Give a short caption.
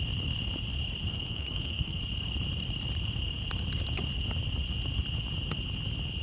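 Crickets trilling steadily in one high tone, with a campfire crackling in scattered small pops and snaps.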